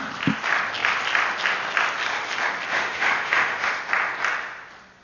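Congregation applauding, dying away over the last second or so. A few low thumps at the very start from the preacher's microphone being handled as he sets it down.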